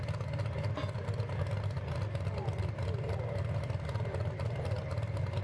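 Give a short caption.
Modified pulling truck's engine running hard under full load as it drags a weight-transfer sled, a loud, steady exhaust note.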